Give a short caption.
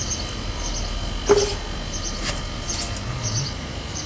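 Grey PVC pipe and fittings being handled and pushed together by hand.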